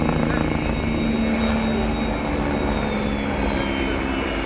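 Agusta A109 twin-turbine helicopter flying overhead: its rotor beats steadily over a continuous engine and gearbox whine, with a high thin whistle that drifts slightly lower in pitch in the second half.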